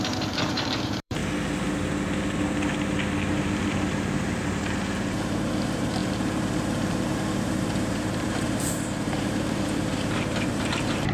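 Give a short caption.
Heavy diesel engines of a hydraulic excavator and a concrete mixer truck running steadily while materials are loaded.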